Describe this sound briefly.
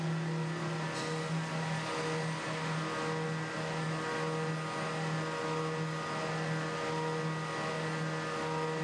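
Tormach 1100MX CNC mill's spindle, around 8,000 rpm, adaptive-pocketing 6061-T6 aluminium with a quarter-inch end mill.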